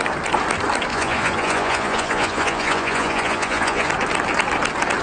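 A roomful of legislators applauding: steady, dense clapping.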